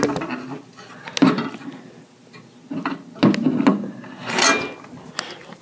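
Handling noise from a hand-held camera being moved about: a run of irregular knocks, clicks and rubs, the loudest a little before the end. No steady air conditioner hum is heard.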